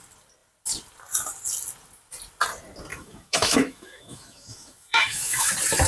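A few light clicks and knocks of a spoon and plastic spice box, then, about four and a half seconds in, a wooden spoon stirring sliced onions that sizzle in oil in an aluminium pressure cooker, with a steady hiss.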